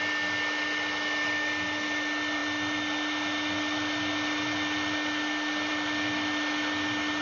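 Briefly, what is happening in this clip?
CNC wood router spindle running at a steady, constant-pitch whine over an even hiss while it carves a relief pattern into a wood panel.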